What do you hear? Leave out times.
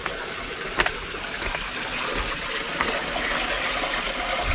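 Spring water pouring from a stone spout into a small basin, a steady trickle and splash that grows louder.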